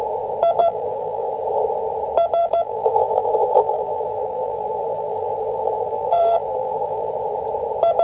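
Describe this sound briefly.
Slow 5 words-per-minute Morse code practice received on an Icom IC-718 HF transceiver in CW mode. Short and long beeps of a single steady tone come in spaced groups with pauses between them, over a constant hiss of band noise through the radio's narrow CW filter.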